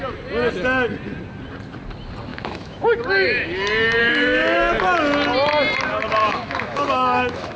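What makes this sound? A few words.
crowd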